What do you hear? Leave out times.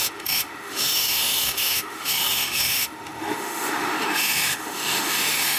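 Turning tool cutting into a wooden disc spinning on a lathe, a steady scraping hiss as shavings peel off, broken by many short gaps where the tool comes off the wood.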